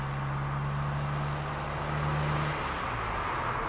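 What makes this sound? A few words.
dove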